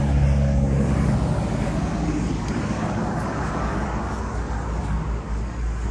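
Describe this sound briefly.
A motor engine running steadily nearby: a low, even hum over a rumble.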